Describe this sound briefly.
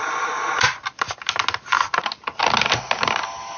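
Plastic clicks, snaps and handling noise from a Sony Walkman WM-BF44 cassette player's casing and cassette door being fitted and worked by hand, with a scattering of sharp single clicks.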